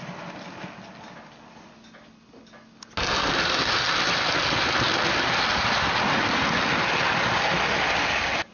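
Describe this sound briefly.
Live-steam 00 gauge model of a GER S69 steam locomotive running with its train on the track: a dense, rapid mechanical clatter.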